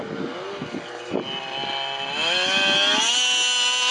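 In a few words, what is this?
snowmobile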